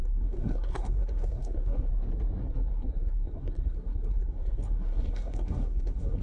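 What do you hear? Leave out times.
Car driving along a rough, unpaved riverbed track: a steady low road rumble with frequent rattles and knocks as it goes over bumps.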